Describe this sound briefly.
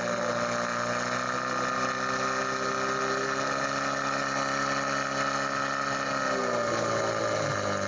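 Portable fire pump's engine running hard at high revs while pumping water to the hose lines.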